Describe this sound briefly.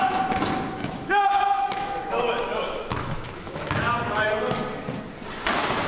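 Basketball game sound in a gymnasium: a ball bouncing on the court with repeated thuds, and players' voices calling out over the play.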